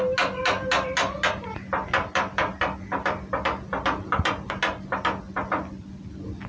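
Javan myna calling a rapid string of sharp, repeated notes, about three to four a second, thinning out and fading near the end: the loud, lively 'gacor' calling that prompts other mynas to answer.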